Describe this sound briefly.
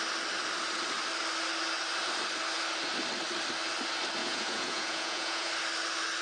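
Electric drill running steadily under load, spinning a 3D-printed mixing paddle on a steel rod through cement slurry in a plastic bucket, with a constant hum.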